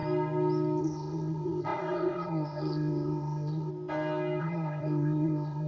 Nevers, rue des Ardilliers, the bells after the Mass.
Minidisc recording from 1999.